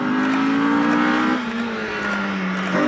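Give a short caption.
Small front-wheel-drive hatchback race car engines at high revs, the pitch rising and falling repeatedly as the cars accelerate and brake through a cone slalom course. A rough hissing noise over the engine is strongest in the later part.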